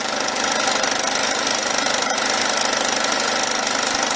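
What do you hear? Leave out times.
John Deere STX30 lawn tractor's engine running steadily while the tractor stands still, holding an even speed.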